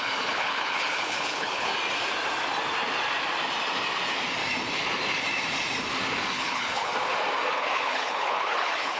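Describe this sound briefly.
Electric-hauled SBB passenger train passing close by, its wheels running loudly on the rails as the coaches go past.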